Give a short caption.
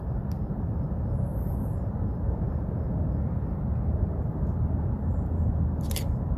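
Strong gusty wind buffeting the microphone, a steady low rushing rumble, with a few sharp clicks scattered through it.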